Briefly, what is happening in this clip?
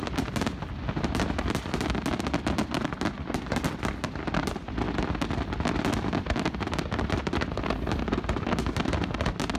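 Fireworks display.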